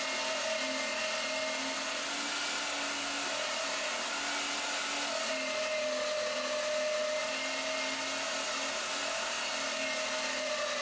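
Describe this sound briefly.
Sunmile SMG33 electric meat grinder running steadily as it grinds raw meat, a continuous motor hum that dips slightly in pitch now and then.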